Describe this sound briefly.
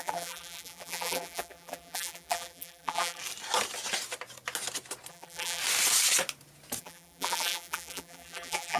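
Hands unpacking a cardboard product box with a foam insert: parts, small boxes and a manual lifted out and set down on a cardboard surface. Scattered taps and knocks, with a few longer rustling scrapes of cardboard and paper.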